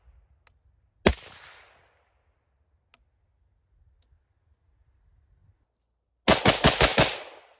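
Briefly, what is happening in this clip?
Suppressed .223 AR-style rifle fired through an Anechoic titanium 223 suppressor.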